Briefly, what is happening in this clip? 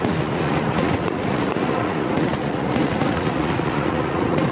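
Aerial firework shells bursting in a dense, continuous barrage: overlapping bangs and crackling, with frequent sharp reports.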